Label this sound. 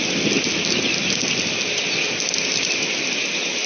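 ambience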